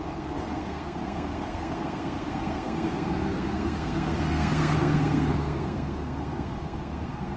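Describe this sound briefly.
Passenger coaches of a diesel-hauled train rolling past with a steady rumble and rush of wheels on rail.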